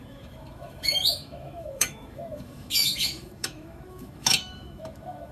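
Birds calling: a dove cooing over and over, and a small bird giving short bursts of high chirps. Two sharp knocks, the loudest sounds, come about two and four and a half seconds in.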